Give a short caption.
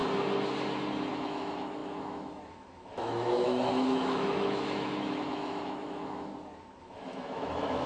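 Porsche diesel tractor's air-cooled diesel engine, played back through a museum sound-beamer loudspeaker. Two short bursts each start sharply and fade away.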